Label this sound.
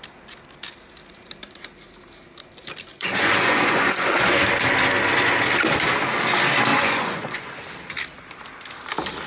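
strapping machine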